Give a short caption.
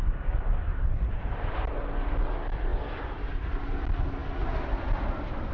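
Jet airliner engines growing louder as the aircraft comes close.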